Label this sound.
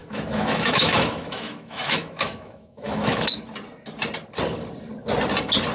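hand crank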